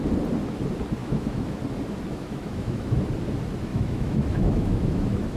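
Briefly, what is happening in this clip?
Thunder rolling over steady rain.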